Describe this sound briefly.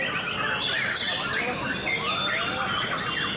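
Several caged white-rumped shamas (murai batu) singing at once, a dense tangle of overlapping whistles and rapid trills.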